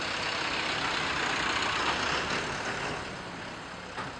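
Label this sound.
tractor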